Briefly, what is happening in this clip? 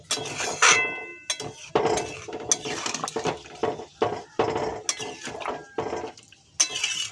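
Metal spatula scraping and clinking irregularly against a kadai while a potato and taro curry, with water just added, is stirred, with now and then a brief metallic ring.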